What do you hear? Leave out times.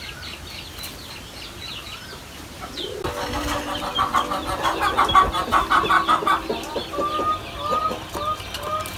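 Caged doves cooing low and flapping their wings, with two long high, rapid trills in the background.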